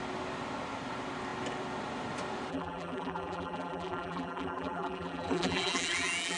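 Star SA16R CNC Swiss-type lathe running a program: a steady machine hum, then near the end its spindle drives spin up, several whining tones rising quickly in pitch and settling into a steady, louder high whine.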